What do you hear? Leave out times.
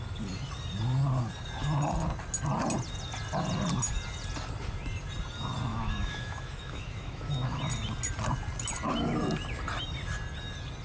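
Two dogs, a giant schnauzer and a Jack Russell terrier, play-fighting.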